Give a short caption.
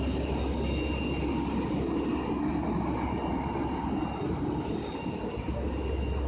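A fire engine's diesel engine running steadily at idle, a continuous low drone, with a faint high whine that comes and goes.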